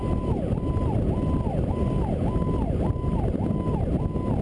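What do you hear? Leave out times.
Fire truck siren on a fast yelp.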